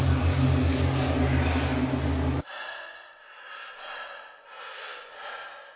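A loud, deep rumble cuts off suddenly about two and a half seconds in. It is followed by a man's quieter, heavy breaths and gasps, about one a second.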